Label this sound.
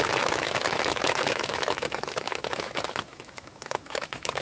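hail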